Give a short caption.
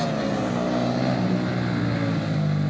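Several small race motorcycles, one of them a Moriwaki MD250, lapping the circuit: their engines rev up and drop back again and again as they accelerate, shift and brake through the corners, several at once and overlapping.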